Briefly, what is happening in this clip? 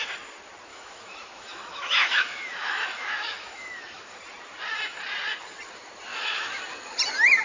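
Birds chirping and calling: many short chirps and quick down-sweeping whistles, irregular and overlapping, over a steady faint background hiss.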